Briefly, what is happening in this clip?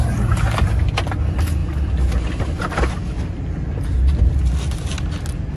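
Light knocks and rustles as grocery boxes are moved from a shopping cart and set down in an SUV's cargo area, over a steady low rumble.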